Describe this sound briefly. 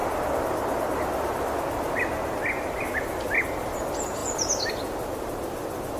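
Forest ambience.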